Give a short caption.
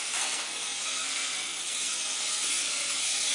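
Steady hiss and crackle from an automatic pipe-welding setup running, a column-and-boom welding head working on a pipe turning on roller stands.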